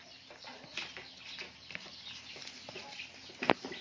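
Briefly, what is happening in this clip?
Puppies eating rice and fish from styrofoam trays.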